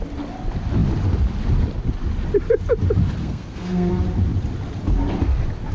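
Wind buffeting the microphone on an open boat at sea, a dense low rumble mixed with water washing against the hull. A few short rising squeaks come about halfway through.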